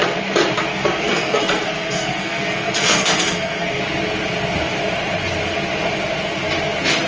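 Steady mechanical hum with several held tones, with scattered light clicks and knocks and a brief louder clatter about three seconds in.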